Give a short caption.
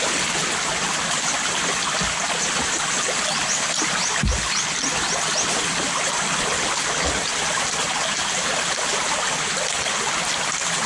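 Small river flowing steadily, a soft even rush of water, with a few short sharp knocks and clicks now and then, two of them standing out louder.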